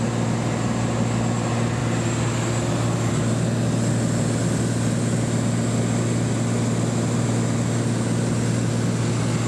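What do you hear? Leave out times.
Columbia 350's six-cylinder Continental IO-550 piston engine and propeller droning steadily in flight, heard inside the cabin with a strong, constant low hum.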